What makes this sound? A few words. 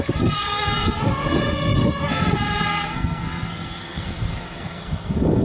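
fire truck siren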